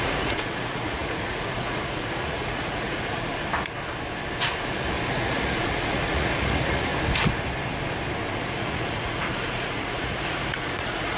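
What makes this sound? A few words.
background noise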